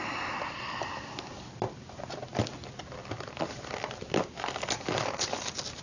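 Hands prying and peeling at the taped seal of a cardboard toy box: a soft rustle at first, then a run of crinkling clicks and small snaps of tape and card that grows busier in the second half.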